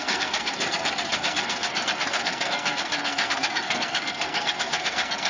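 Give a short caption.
A Morris Minor convertible's engine running as the car pulls away, fading out.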